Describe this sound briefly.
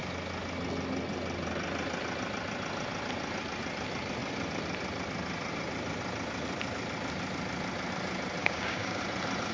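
A motorhome's engine running at low revs as it drives slowly past.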